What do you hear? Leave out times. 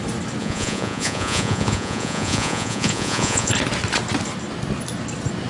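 A cocker spaniel and a rat terrier play-fighting at close range: scuffling with scattered irregular knocks and clicks from paws and bodies.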